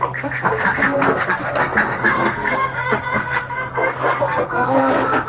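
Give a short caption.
A flock of hens pecking at watermelon chunks in a basin: rapid, irregular beak taps on the fruit and bowl, with clucking and soft chatter throughout. A steady low hum runs underneath.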